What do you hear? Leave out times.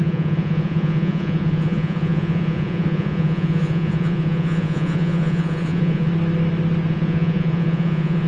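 Microwave oven running, a steady electrical hum.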